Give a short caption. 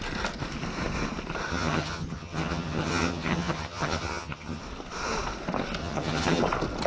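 Mountain bike descending a rough forest trail at speed: tyres rolling over dirt and rock with the bike rattling and knocking over bumps, under steady wind noise on the camera microphone.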